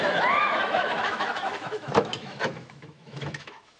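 Studio audience laughing, dying away over the first couple of seconds. Then come a few sharp knocks and clatters as a large decorative fork and spoon are taken down off a kitchen wall.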